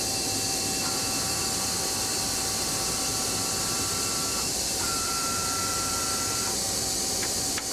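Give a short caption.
Agie Agietron Advance 3 CNC EDM running under power with a steady hum and hiss. Over this, a higher whine starts and stops several times as the DC servomotors move the ram head over the tool-changer rack, with a few light clicks in between.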